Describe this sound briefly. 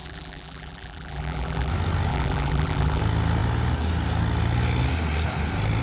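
Diesel tractor engines running under load as the tractors tow, the engine note stepping up and down.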